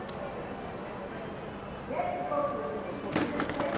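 A single sharp knock about three seconds in as a BMX bike hops up onto a concrete ledge, its peg and tyre striking the edge to start a feeble grind, over low street background.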